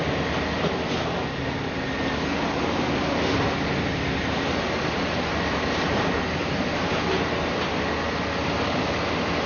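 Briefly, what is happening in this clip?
Heavy rail track maintenance machine running steadily on its diesel engine, with several brief sharp hisses of air release.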